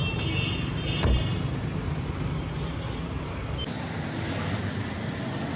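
Street traffic noise, with a car door slamming shut once about a second in.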